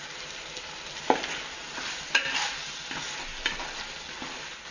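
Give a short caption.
Chicken pieces frying in masala in a metal pot with a steady sizzle, stirred with repeated scrapes and knocks of the spatula against the pot.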